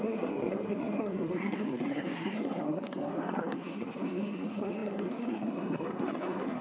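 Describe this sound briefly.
Wind buffeting the phone's microphone: a steady, loud rushing noise. Faint thin high tones come through now and then.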